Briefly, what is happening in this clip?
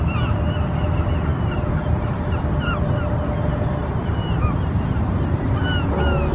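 A flock of geese honking.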